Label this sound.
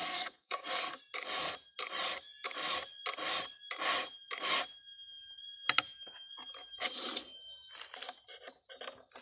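chain file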